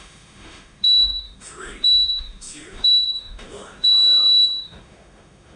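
Interval timer counting down the end of a rest period: three short, high beeps about a second apart, then one longer beep at the same pitch that signals the start of the next work interval.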